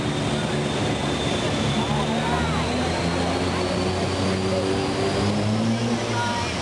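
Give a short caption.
Mazda Series IV RX-7's 13B twin-rotor rotary engine on a chassis dyno, revving up in a long climbing pull, dropping briefly in pitch.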